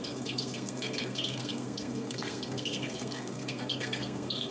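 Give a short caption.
Flour-coated fish deep-frying in hot oil as tempura.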